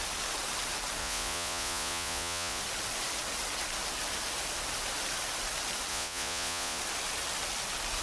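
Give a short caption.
Steady rain falling, an even hiss with no breaks or changes.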